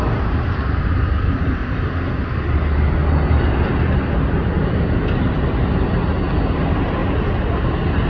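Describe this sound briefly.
CSX mixed freight train of tank cars and boxcars rolling past, a steady rumble of wheels on rail.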